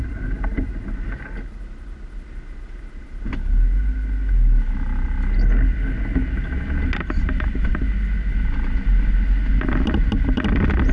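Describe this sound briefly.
Inside a car: engine and tyre rumble as the car moves off from standing traffic and drives along a wet city street.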